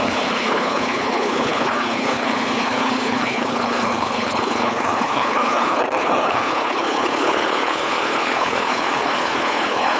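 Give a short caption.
2008 Yamaha Grizzly 700 ATV's single-cylinder four-stroke engine running under way.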